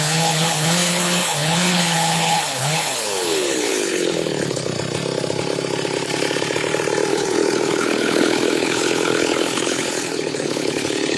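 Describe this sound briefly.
Stihl chainsaw cutting through a felled log.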